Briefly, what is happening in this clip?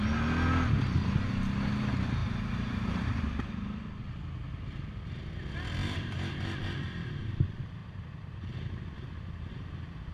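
Quad ATV engines running and revving, their pitch rising and falling repeatedly with the throttle.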